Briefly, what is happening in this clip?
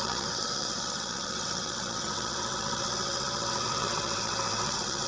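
Diesel engine of a JCB 3DX backhoe loader idling steadily.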